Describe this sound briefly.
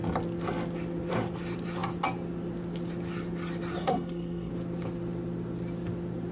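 Kitchen knife cutting and trimming raw chicken on a plastic cutting board: scattered short knocks and scrapes of the blade on the board, over a steady low hum.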